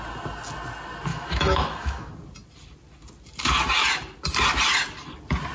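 Chef's knife slicing a red bell pepper into strips on a plastic cutting board: a knock about a second in, then two long slicing strokes through the pepper a little past the middle.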